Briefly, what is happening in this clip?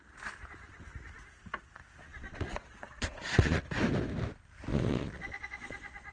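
Holstein heifers pulling at and eating hay in a wooden feeder: rustling hay, snuffling and scattered knocks.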